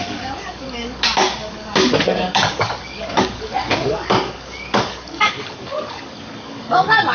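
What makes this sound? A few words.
hammer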